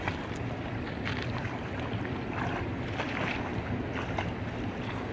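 River water splashing and sloshing around people wading and swimming, with short splashes scattered through. A steady low rumble of wind on the microphone runs underneath.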